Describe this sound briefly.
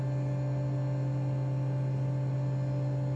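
Tormach 1100MX CNC mill's spindle running a 90-degree V-cutter through aluminium under flood coolant.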